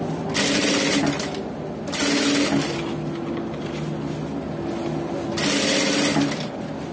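Industrial sewing machine stitching bias tape onto fabric in three short runs, each under a second, with pauses between them while the fabric is guided.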